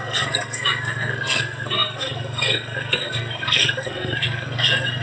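Ford tractor pulling a small square baler through hay: a steady engine drone with the baler's repeated clanking and rattling.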